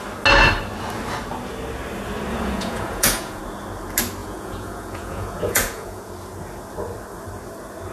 Preparing water for tea
Recording of ne filling a steel bowl in the kitchen.
Recorded using Rode fly mic connected to Samsung s9e.
filling, stove, sink, Tap, water, steel, Kitchen, bowl, running